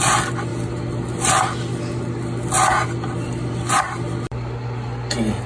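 Chef's knife chopping fresh dill and herbs on a bamboo cutting board: four strokes about a second and a quarter apart, each a short swish through the leaves ending in a sharp knock on the board. A steady low hum runs underneath, with softer handling sounds near the end.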